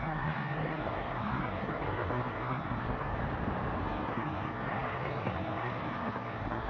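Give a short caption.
Steady street traffic noise, broken by four brief gaps.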